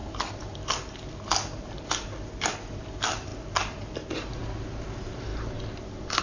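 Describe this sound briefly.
Close-miked crunching as a bite of a raw, crisp green vegetable is chewed with the mouth.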